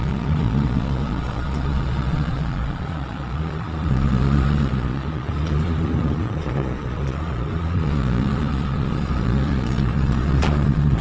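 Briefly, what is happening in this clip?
Car engine running, heard from inside the cabin.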